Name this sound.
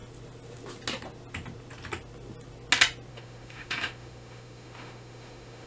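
computer mouse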